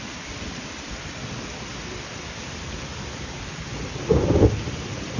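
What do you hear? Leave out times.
Thunderstorm: steady rain falling.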